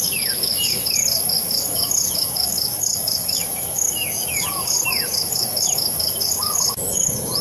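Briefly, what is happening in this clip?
Outdoor insect and bird ambience: insects trill in repeated pulsing bursts over a steady high-pitched whine.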